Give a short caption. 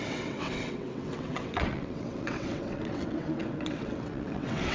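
Sliding glass balcony door being worked open: a few sharp clicks and knocks from the latch and frame over a rolling rub.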